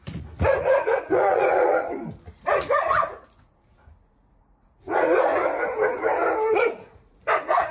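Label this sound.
dog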